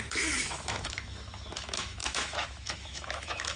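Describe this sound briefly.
Hands pressing stickers onto a cardboard disc and handling a plastic sticker sheet: irregular light clicks, taps and crinkles.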